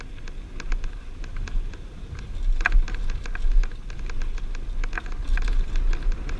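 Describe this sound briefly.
A mountain bike riding a dirt singletrack: wind rumbling on the helmet-camera microphone over the crunch and patter of tyres on dirt and gravel, with scattered rattles and clicks from the bike.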